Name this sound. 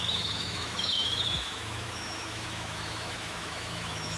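songbird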